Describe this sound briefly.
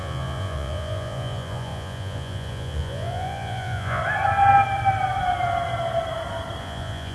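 Coyote pack howling and yipping, several voices overlapping in sliding, wavering calls. Faint single howls come first.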